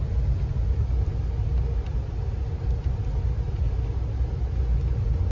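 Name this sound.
vehicle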